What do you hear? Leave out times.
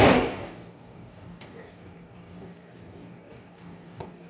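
Kitchen cooking sounds.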